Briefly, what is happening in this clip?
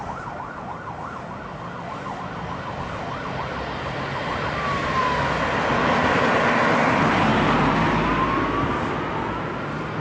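Emergency vehicle siren wailing, slowly rising and falling in pitch, over street traffic noise. Late on, a car passes close by, the loudest moment.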